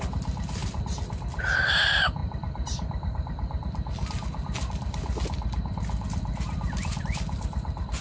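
A jungle fowl gives one loud, short call, a little under a second long, about one and a half seconds in, over a steady low background noise.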